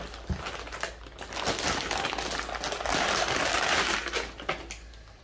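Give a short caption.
Packaging crinkling and rustling as a soft toy is handled and unwrapped.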